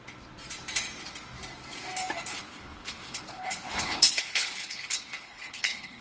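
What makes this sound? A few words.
slitting machine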